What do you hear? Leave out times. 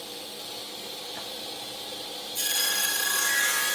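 Table saw starting and running steadily.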